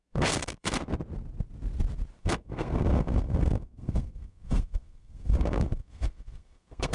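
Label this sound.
microphone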